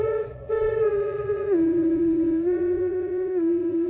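A voice humming a slow wordless tune, holding each note and gliding down and back up between them, over a faint steady drone.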